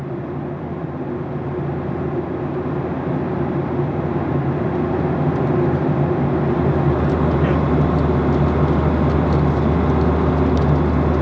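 Steady cabin drone of a Boeing 737-800 in cruise: engine and airflow noise heard inside the cabin at a window seat, with a low steady hum underneath, growing gradually louder.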